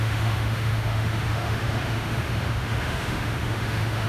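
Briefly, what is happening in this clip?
Car ferry's engines running with a steady low hum, over a constant wash of churning water and wind.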